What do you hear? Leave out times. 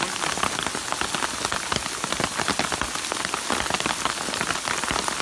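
Steady rain falling on forest leaves and undergrowth: a dense, even patter of many small drop hits.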